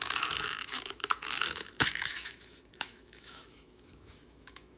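Plastic packaging of a Scentsy wax bar crinkling as it is handled and opened, with a sharp click about two seconds in and another about three seconds in, then fading off.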